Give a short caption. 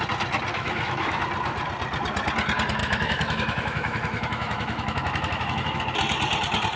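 Two-wheel power tiller's single-cylinder diesel engine running steadily under load, chugging with a fast, even firing beat as the machine drives through the field.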